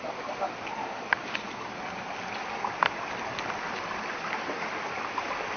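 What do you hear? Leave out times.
Stream water running steadily over rocks.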